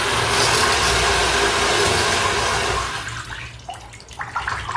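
Water rushing through an instant electric water heater tap, a loud even hiss that fades away about three and a half seconds in as the wall supply valve is turned down to minimum pressure. A few faint clicks follow.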